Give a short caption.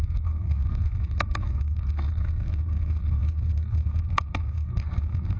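Wind buffeting a GoPro's microphone on a bicycle speeding downhill.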